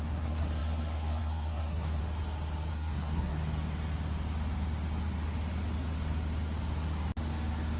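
Cessna 150's Continental O-200 four-cylinder engine and propeller droning steadily in flight, heard from inside the cabin with a constant rush of air. The sound cuts out for an instant near the end.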